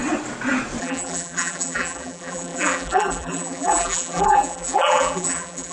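Komondor puppies and an Australian Shepherd vocalizing as they play-fight: a run of short, repeated dog sounds a few times a second, with one much louder bark about five seconds in.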